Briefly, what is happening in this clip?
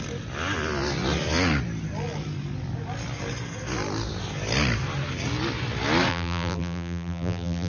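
Motocross bikes revving up and falling off repeatedly as they race the track and take a jump.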